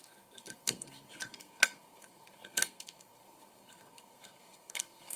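Scattered light clicks and taps of hands and a tool on a Kohler engine flywheel while its magnets are cleaned of JB Weld. Several of the sharper taps carry a brief metallic ring.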